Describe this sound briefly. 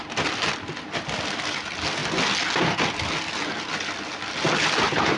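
Clear plastic bag crinkling as hands press and move a packet of miniature plastic toy kitchenware.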